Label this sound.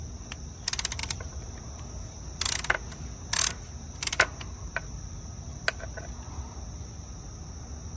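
ratchet wrench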